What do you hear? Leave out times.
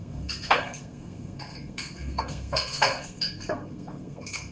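Light, irregular knocks and clinks of kitchen utensils on a countertop as pizza dough is rolled out.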